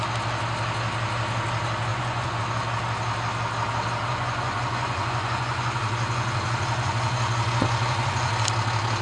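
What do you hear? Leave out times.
Diesel engine of an International 4300 ambulance idling with a steady low hum.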